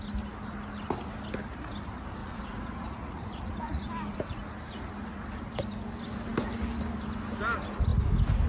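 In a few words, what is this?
tennis racket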